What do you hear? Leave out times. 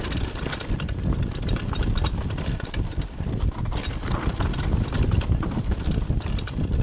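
Mountain bike descending a dirt trail at speed: continuous tyre and wind rumble with constant rattling and clicking from the bike over rough ground.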